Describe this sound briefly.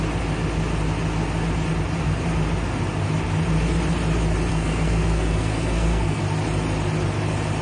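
Supercharged Gen V Camaro SS 6.2-litre V8, with a custom cam, Magnuson TVS2300 supercharger and Kooks headers, running steadily on a chassis dyno.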